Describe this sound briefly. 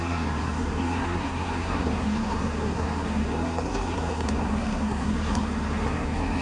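Can-Am Outlander ATV engine running steadily while riding along a trail.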